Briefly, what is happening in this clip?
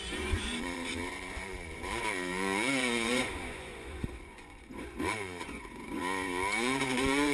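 Dirt bike engine revving up and down as it is ridden round a dirt track, its pitch rising and falling through the throttle and gears.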